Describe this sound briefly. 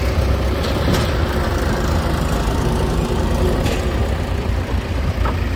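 Diesel engines running steadily.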